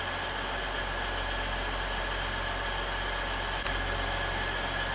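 Class 180 diesel multiple unit's underfloor diesel engines running steadily at the platform, a low even hum with a faint high-pitched whine coming and going in the middle.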